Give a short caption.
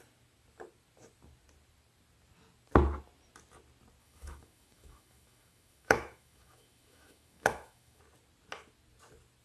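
Precision Torx screwdriver working a small case screw out of a hard drive's metal cover: irregular sharp metal clicks and knocks as the bit turns and shifts in the screw head.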